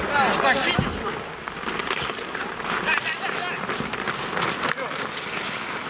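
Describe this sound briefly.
Ice hockey play on an outdoor rink: players shouting and calling out over the scrape of skates on the ice, with a couple of sharp knocks from sticks and puck.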